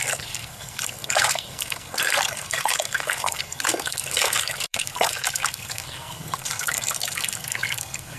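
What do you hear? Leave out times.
Hands washing a large piece of raw beef in a plastic basin of water.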